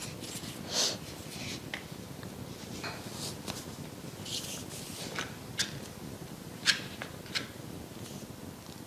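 Soft rustles and small clicks of crocheting yarn with a hook and handling the work, scattered irregularly, with a sharper click past the middle, over a steady low hum of room tone.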